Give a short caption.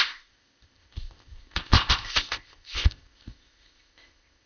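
Glass marbles clicking and knocking against each other and a hard surface: irregular sharp taps.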